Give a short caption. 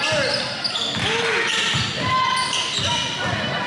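Indoor basketball game: a basketball bouncing and being dribbled on the court in runs of short knocks, over shouting and chatter from spectators and players echoing in the gym.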